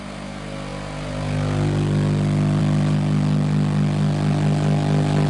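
Car-audio SPL burp from two Sundown 18-inch subwoofers: a steady low bass tone that swells up about a second in, then holds loud and even.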